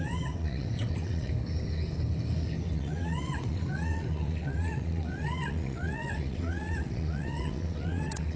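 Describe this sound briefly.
A baby monkey crying.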